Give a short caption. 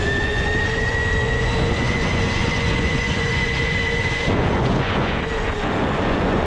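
Go-kart running at speed.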